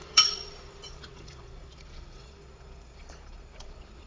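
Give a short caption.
Eating at a plate.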